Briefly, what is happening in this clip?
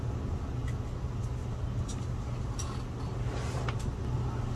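Steady low hum, with a few faint short clicks and taps of small objects being handled.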